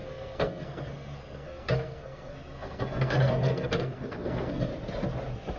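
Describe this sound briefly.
Komatsu PC500LC hydraulic excavator digging rock and earth: its diesel engine runs steadily and swells several times under load, while the bucket's steel teeth scrape and knock sharply against stone.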